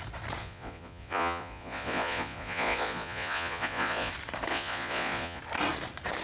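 Thin plastic and paper packaging crinkling and rustling as it is handled and torn open, with a sudden loud crackle about a second in.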